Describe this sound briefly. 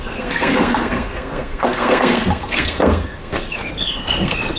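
Liquid poured from a plastic jug into a backpack sprayer's tank.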